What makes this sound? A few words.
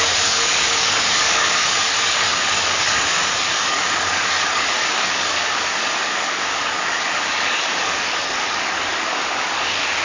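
freight train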